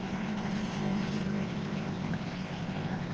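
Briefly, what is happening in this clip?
55 hp tractor diesel engine running hard under load in a tractor tug-of-war pull.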